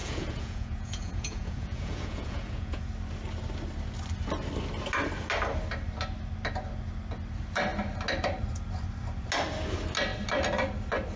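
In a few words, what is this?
hand tools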